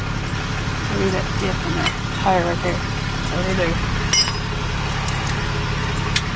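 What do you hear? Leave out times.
Tow truck engine idling with a steady low rumble.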